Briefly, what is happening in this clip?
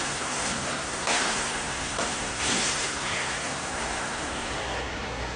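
Steady machinery and air noise of a factory assembly line.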